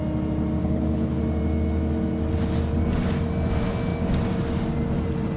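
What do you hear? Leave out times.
Scania L94UB bus heard from inside the saloon: the diesel engine pulls steadily under load with a thin high whine from its ZF Ecomat four-speed automatic gearbox.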